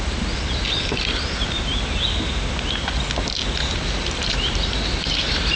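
Small birds chirping and twittering in quick short phrases, over a steady low rumble, with a few soft clicks.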